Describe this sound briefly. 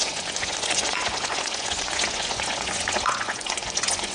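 Chicken pieces simmering in a pan of sauce over low heat: a steady bubbling with a fine crackle of small pops, as a peanut mixture is poured in from a glass bowl.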